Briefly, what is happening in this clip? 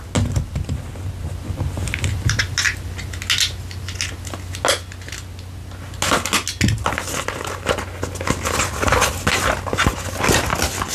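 Close-miked unboxing handling of a Canon EOS R8 camera and its packaging: scattered light taps and clicks.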